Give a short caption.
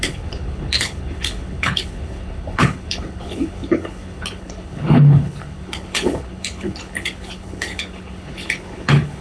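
Eating sounds: quiet chewing, with scattered light clicks of chopsticks and spoons against porcelain bowls.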